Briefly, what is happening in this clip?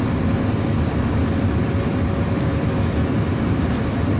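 Car cabin noise while driving: a steady low rumble of engine and tyres.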